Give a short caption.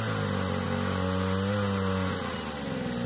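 Hydraulic pump of a homemade 1/8-scale Cat 390F RC excavator running under load while it digs, its whine dipping in pitch and recovering with each boom and bucket movement.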